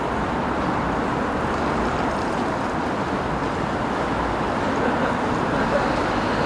Near the cafe TAMANNO (12 st4, Ordzhonikidze street). I sat on a bench and listened to what was happening around me. Frosty winter day, January 27, 2020. Recorded on a voice recorder.